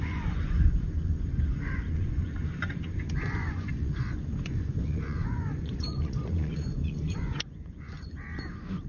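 Birds calling repeatedly over a steady low rumble that cuts off suddenly near the end.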